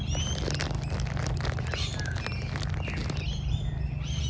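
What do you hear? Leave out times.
Small birds chirping and whistling in short repeated calls, with scattered rustles.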